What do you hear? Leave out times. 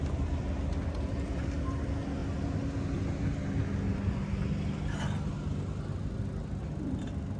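Motor vehicle engine running close by in street traffic.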